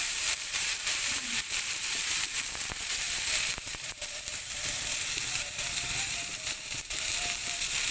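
Rava-coated fish sizzling in oil on a flat iron tawa, a steady hiss with scattered small crackles, as it fries slowly over a low flame.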